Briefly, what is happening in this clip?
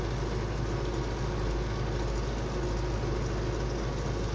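Four-cylinder diesel engine of an MTZ-82 tractor running steadily under load, heard from inside the cab while it pulls a combination cultivator across a field. The drone holds an even pitch and level throughout, with no revving.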